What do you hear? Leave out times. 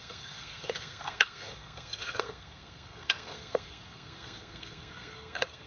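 Metal ladle stirring food in a stainless-steel pot, with irregular sharp clinks as it knocks against the pot's sides and rim. A steady low rumble runs underneath.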